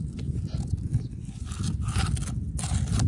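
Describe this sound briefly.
A thin stick scraping and poking into dry, sandy soil while a crab burrow is dug out, with crunching of dirt and dry grass in short irregular strokes.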